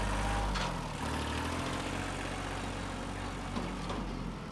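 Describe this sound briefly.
Kubota L2350 compact tractor's diesel engine running as the loader tractor drives about, its pitch rising and falling as the revs change.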